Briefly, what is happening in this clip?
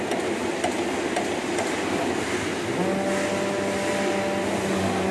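Flatbed CNC leather cutting machine running: a steady loud rush of machine noise.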